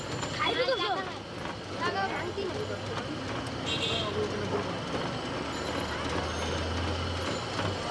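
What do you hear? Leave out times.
Busy roadside street noise: passing traffic and people's voices.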